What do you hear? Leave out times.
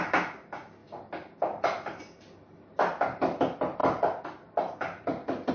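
Wooden spoon knocking against the sides of a metal pan as food is stirred and mashed in it.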